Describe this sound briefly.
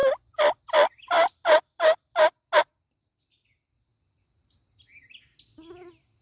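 Wild turkey yelping.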